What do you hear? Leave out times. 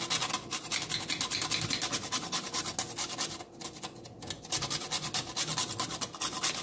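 Whole nutmeg grated on a flat metal hand grater: a fast, even run of scraping strokes.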